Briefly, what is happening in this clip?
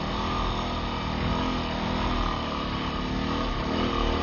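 Yamaha WR250R's single-cylinder four-stroke engine running as the bike is ridden along a sandy track, its note rising and falling with the throttle.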